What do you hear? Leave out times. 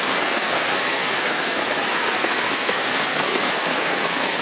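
Heavy rain falling steadily, an even, unbroken hiss.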